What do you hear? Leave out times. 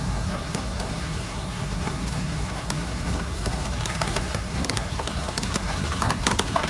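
Rain pattering on the clear plastic canopy and windscreen of a Honda Gyro Canopy scooter.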